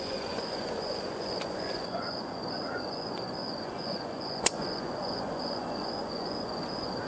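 Crickets chirping faintly in a steady, evenly pulsed rhythm over quiet evening outdoor ambience, with a single sharp click about four and a half seconds in.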